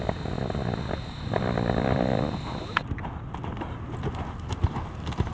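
A horse loping on a soft dirt arena: its hoofbeats fall in the rolling rhythm of the gait, with a few sharper knocks among them.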